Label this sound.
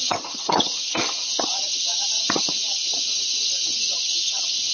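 pry bar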